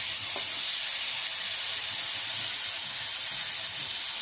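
Cubed eggplant sizzling steadily in hot oil in a kadai, a high, even hiss of frying.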